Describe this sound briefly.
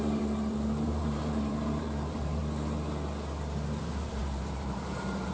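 Heavy diesel truck engine labouring up a steep grade while hauling a shipping container.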